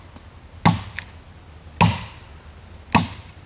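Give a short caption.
Hickory sapling being chopped down with a hand-held blade.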